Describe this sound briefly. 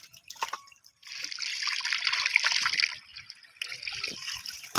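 Shallow muddy water sloshing and splashing as a person wades and works in it.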